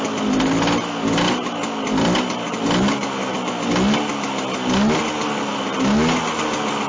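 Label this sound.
moped engine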